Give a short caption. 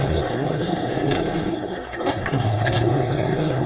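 Machine-tool motor and drive running steadily, with a few sharp metallic clicks.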